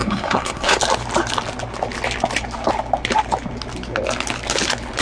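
Foil blind bags crinkling and tearing as two of them are pulled open by hand: a run of irregular crackles and rustles.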